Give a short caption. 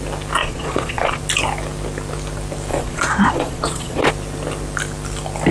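A person chewing fried fish and rice close to the microphone: irregular wet mouth smacks and crunches.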